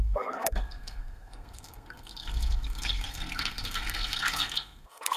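Red liquid poured in a stream from a glass beer mug into a stainless steel tray, splashing over the blade lying in it. A sharp glass clink comes about half a second in, and a short knock near the end.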